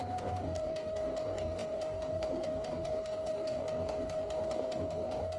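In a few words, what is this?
sewing machine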